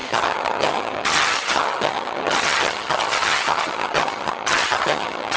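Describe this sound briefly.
Fireworks going off in rapid succession.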